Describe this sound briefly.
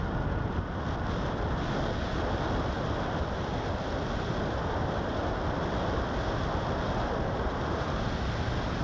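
Loud, steady wind rushing over the microphone of a camera carried by a paraglider in flight.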